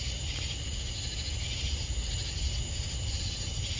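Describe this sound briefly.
Steady chorus of night insects singing at several high pitches at once, over a steady low rumble.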